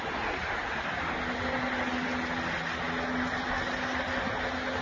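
Steady rushing outdoor noise with a low rumble, joined about one and a half seconds in by a low, even motor hum.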